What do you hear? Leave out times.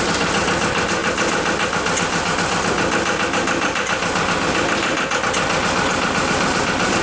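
Bobcat M611 skid-steer loader's engine running while the machine works.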